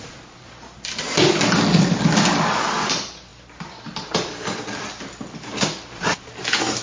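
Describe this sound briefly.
Cardboard box being handled and opened: the box scraping and sliding.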